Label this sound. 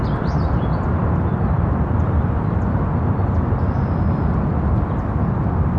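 bird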